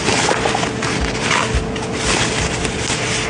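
Soft rustling and scraping of a laptop's white non-woven fabric sleeve being handled against a cardboard box, with one sharp tick about three seconds in.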